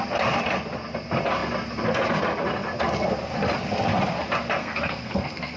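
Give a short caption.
JCB tracked excavator's diesel engine running steadily while its steel bucket digs into a rocky hillside. A few single knocks come early on.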